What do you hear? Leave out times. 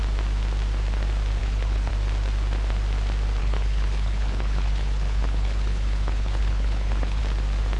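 Steady hiss and faint crackle of an old film soundtrack over a low, steady hum, with no sound of the avalanche itself.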